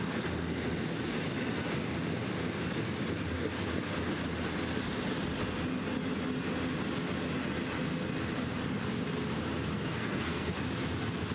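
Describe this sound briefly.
Double-stack container well cars rolling past at close range: a loud, steady rolling noise of steel wheels on rail that does not let up.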